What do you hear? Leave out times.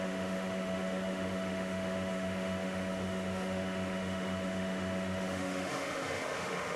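John Deere 3350 tractor's diesel engine running steadily at working speed, driving a PTO forage chopper as green stalks are fed through it. The engine note shifts slightly several times as bundles go through, with a hissing rush from the chopper that comes and goes.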